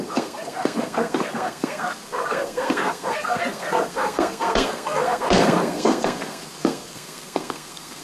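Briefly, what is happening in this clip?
Footsteps and knocks on wooden stairs and floorboards.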